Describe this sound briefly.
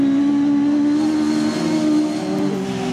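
Several autograss racing cars' engines at full revs on a dirt track.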